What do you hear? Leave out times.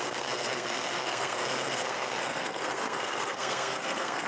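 Camera drone's motors and propellers buzzing steadily, heard from the aircraft itself, with a constant high whine.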